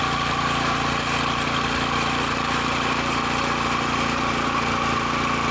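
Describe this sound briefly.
Walk-behind tiller's small air-cooled petrol engine running steadily under load as its tines churn the soil.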